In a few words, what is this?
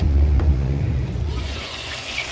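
frying pan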